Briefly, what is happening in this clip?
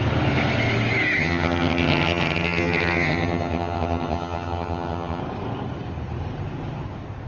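Two Pontiac Firebird drag cars' engines running at the starting line.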